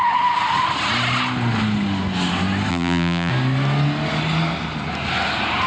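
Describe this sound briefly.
A Rover Mini's four-cylinder engine driven hard in a stunt display, revving up and down over and over.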